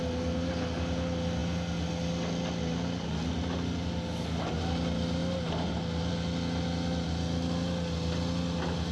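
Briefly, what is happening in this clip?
Cat 340D hydraulic excavator's diesel engine running steadily under load through a loading cycle, with a wavering whine over the engine drone and a few scattered knocks as coal is dumped and dug.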